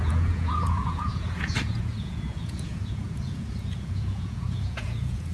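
Outdoor yard ambience over a low steady rumble: a bird gives a short call twice, about five seconds apart. A couple of light clicks come in between.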